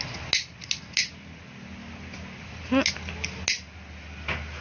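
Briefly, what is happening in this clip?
About five sharp, separate clicks and taps as satin ribbon and clear plastic sheet are handled.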